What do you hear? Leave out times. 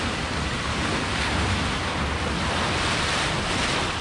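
Rushing, splashing white water of a ride's rapids churning around a round river raft, with wind buffeting the microphone.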